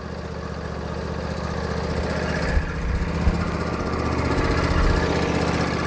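Briggs & Stratton 22 hp OHV engine of a John Deere LA145 lawn tractor running steadily with a tapping, knock-like noise, which the owner takes for valves that need adjusting. It grows gradually a little louder.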